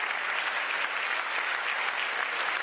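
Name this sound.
applause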